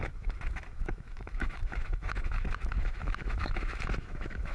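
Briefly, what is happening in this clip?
Collar-mounted action camera on a running dog: a dense, irregular run of knocks and clicks from paw falls and the camera bouncing on the collar, over a steady low rumble of handling noise.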